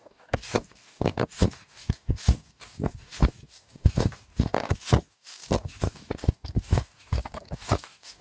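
Irregular knocks and clicks, two or three a second, some louder than others.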